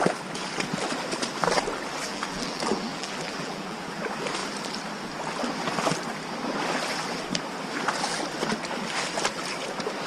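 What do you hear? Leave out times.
Wading through a shallow creek on foot: water sloshing and splashing around the legs with each step, over the rush of the stream, with many short sharp clicks and knocks throughout.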